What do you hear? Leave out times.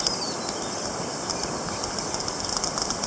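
Outdoor ambience.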